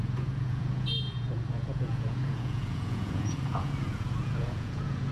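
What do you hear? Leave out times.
Street traffic on a wet road: a steady low engine hum, with motorbikes and cars passing and voices talking.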